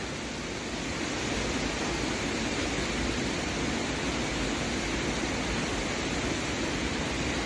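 Waterfall in a rocky canyon: steady rushing white water with no change in level.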